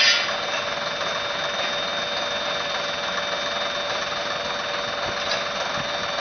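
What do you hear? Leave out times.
Class 121 'bubble car' diesel railcar idling at a standstill, its underfloor diesel engine running steadily.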